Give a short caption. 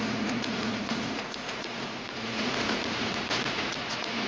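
Irregular sharp clicks and taps of fingers and nails handling a smartphone, pressing a sticker onto its back and picking the phone up. A low hum comes and goes underneath.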